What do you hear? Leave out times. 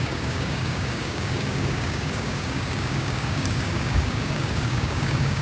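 Heavy rain pouring steadily on trees, lawn and pavement in a thunderstorm.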